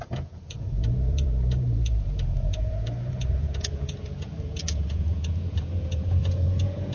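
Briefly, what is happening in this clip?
1990 Acura Integra LS 1.8-litre four-cylinder engine heard from inside the cabin, running and slowly gaining revs. Many sharp, irregular clicks and rattles sound over it.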